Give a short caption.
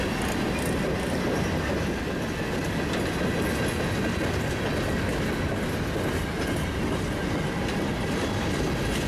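Freight train of covered hopper cars rolling past at close range: a steady rumble of steel wheels on the rails, with clicking as the wheels cross the rail joints.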